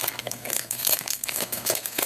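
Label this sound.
foil wrapper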